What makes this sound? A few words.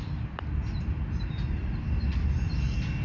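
golf putt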